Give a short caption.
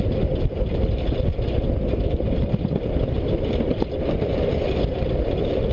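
Steam train running along the track, heard from close beside it: a steady rumble of the wheels and running gear.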